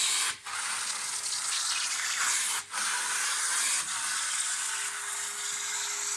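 Vacuum cleaner sucking along the carpet edge and corners through a crevice-tool wand: a loud, steady rush of air that starts suddenly a moment in and dips briefly twice, with a steady motor tone under it near the end.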